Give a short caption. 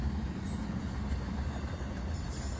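Double-stack intermodal freight train's well cars rolling past at close range: a steady rumble of wheels on rail with scattered clanks.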